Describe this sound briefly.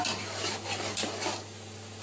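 Metal spoon stirring and scraping through grated carrots, sugar and butter in a large metal pot of gajar halwa.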